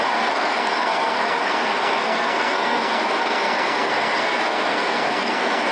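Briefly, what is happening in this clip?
Model train running on the layout track: a steady mechanical rolling sound that holds at an even level.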